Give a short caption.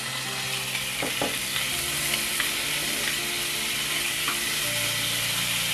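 Chicken frying in a pan with garlic, ginger and onion: a steady sizzle as it is stirred.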